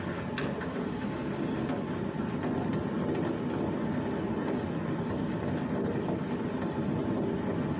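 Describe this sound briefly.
Steady rushing rumble of a lit gas stove burner under a stainless steel pot of corn soup.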